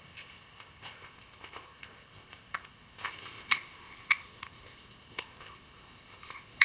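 A metal-cased HID ballast and its plastic connector knocking and clicking against a hard surface as it is handled and set down: a string of sharp taps in the middle, then three close knocks near the end.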